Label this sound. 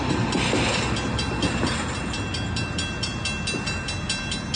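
level crossing bell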